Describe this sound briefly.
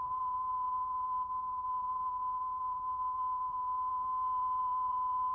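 Steady 1 kHz line-up test tone that accompanies colour bars: one unbroken pure beep at a constant level, with a faint low hum beneath it.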